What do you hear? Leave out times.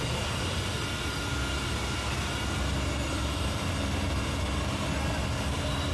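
Electric car polisher running with a foam pad buffing a car's painted door panel: a steady motor whine over a low rumble.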